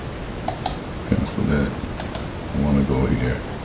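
Computer mouse clicks, a few quick pairs about one second and two seconds apart, with a man muttering under his breath between them.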